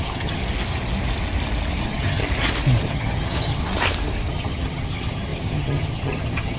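Battered red perilla leaves sizzling steadily in hot deep-frying oil, with a couple of short clicks about two and a half and three and a half seconds in.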